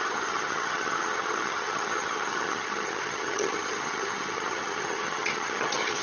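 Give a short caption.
A spoon stirring thick milk and rice in a steel pot, clinking against the pot a handful of times, over a steady hiss.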